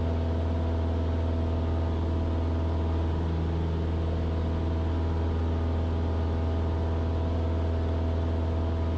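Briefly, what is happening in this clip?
Cessna 172S's four-cylinder Lycoming IO-360 engine and propeller running at takeoff power through the takeoff roll and climb-out, a steady deep drone that does not change.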